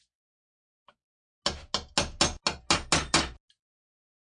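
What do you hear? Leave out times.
Hand tools working on a rusty steel bayonet.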